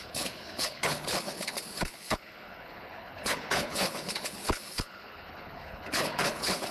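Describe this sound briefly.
NC punching machine with an automatic sheet feeder punching holes in metal sheet.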